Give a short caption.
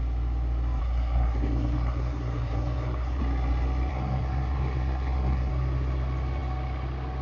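Kobelco SK100-1 excavator's diesel engine running steadily while it works.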